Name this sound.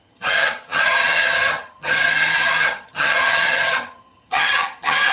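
power tool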